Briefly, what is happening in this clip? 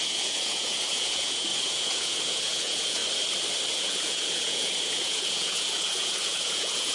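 Shallow stream running and trickling over rocks and boulders, with a steady high-pitched buzz over it.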